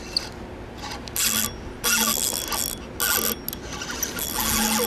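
Spinning fishing reel being cranked to retrieve line, its gears whirring in four short bursts of reeling.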